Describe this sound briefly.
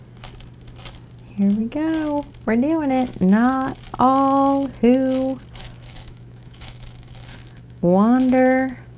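Vinyl lettering and its transfer sheet being rubbed down and peeled on a canvas, with faint crinkling, tearing and tapping throughout.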